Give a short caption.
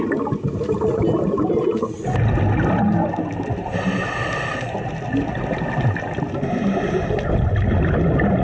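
Scuba regulator breathing underwater: exhaled air bubbling out in gurgling rushes with breaths between.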